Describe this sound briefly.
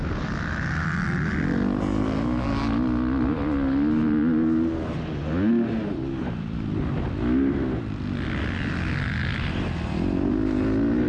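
Motocross bike engine heard from on board, revving up hard and backing off again and again, its pitch rising and falling with the throttle through the turns and straights.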